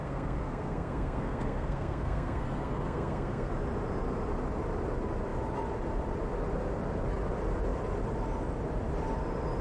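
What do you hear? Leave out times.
Steady city street traffic: vehicle engines running and passing with a constant low rumble.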